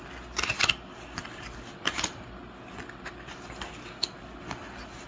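Topps baseball cards being flipped through by hand, each card slid off the stack and moved behind the others. The sound is a few quiet, separate rustles and light snaps of card stock a second or so apart.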